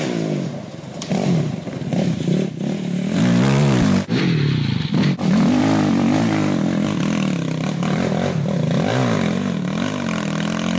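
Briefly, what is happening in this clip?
Quad (ATV) engine revving hard, its pitch rising and falling again and again with the throttle as it rides a dirt trail.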